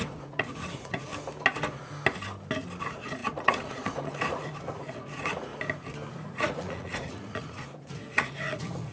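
Steel hand file rasping across a hickory axe handle in repeated strokes, a few each second, as the wood is shaped.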